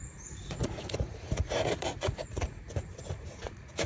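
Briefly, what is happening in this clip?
Runs of sharp clicks and crackles with a few louder bursts.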